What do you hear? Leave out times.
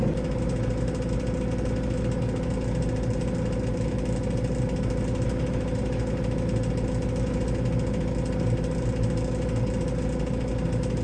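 JCB loader's diesel engine idling steadily, heard from inside its cab, a constant hum with a steady mid-pitched tone.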